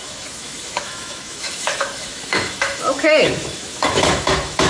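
Wooden spatula stirring chicken and masala in an aluminium pressure cooker, scraping and knocking against the pot: a few scattered knocks, then a quick run of them near the end, over a soft sizzle.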